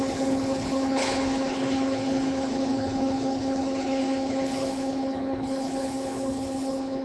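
Steady industrial machine hum made of a few even tones. About half a second in, there is a short rustle of shredded metal scraps being handled.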